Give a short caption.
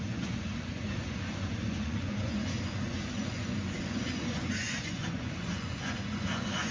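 Norfolk Southern gondola cars rolling past, a steady rumble of wheels on rail with clickety-clack over the joints and a couple of brief high wheel squeals.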